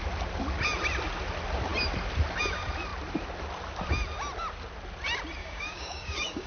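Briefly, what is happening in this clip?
A flock of waterbirds calling: many short calls that rise and fall in pitch, overlapping one another, over a steady low rumble.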